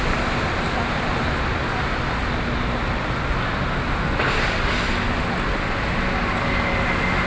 Songshan Dist., Taipei City - soundwalk
walking in the street, The crowd, Discharge, Traffic Noise, Binaural recordings, Sony PCM D50 + Soundman OKM II